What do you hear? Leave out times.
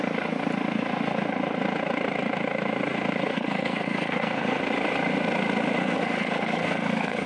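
Eurocopter EC 135 twin-engine helicopter approaching to land, its rotor and turbine sound growing steadily louder as it comes closer. A steady hum of several tones runs through the rotor noise.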